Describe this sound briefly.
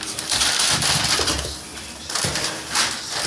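A litter of young puppies scuffling and playing on a rug: steady tapping and scratching of small paws and claws.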